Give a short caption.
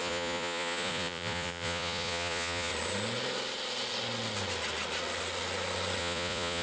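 Diesel pulling tractor at full load dragging a weight sled, its engine pitch dipping and climbing several times as it pulls.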